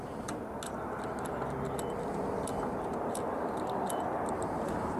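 Gas-pump nozzle clicking irregularly, about a dozen light, sharp clicks, over a steady low hum. The pump is not delivering fuel.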